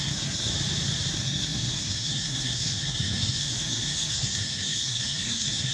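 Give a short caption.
Steady high buzzing of an insect chorus over a low murmur.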